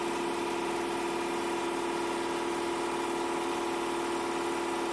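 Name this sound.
vapor blaster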